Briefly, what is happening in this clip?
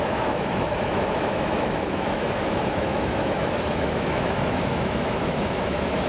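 Long freight train of open wagons rolling past, a steady rumble and rattle of steel wheels on the rails.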